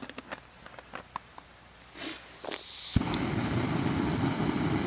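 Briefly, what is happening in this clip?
Light clicks and clinks of cookware being handled.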